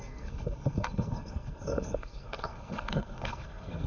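Handheld press microphones being jostled: scattered short clicks and knocks, a few each second, with faint high chirps of birds.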